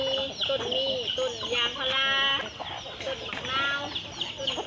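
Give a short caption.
Chickens clucking.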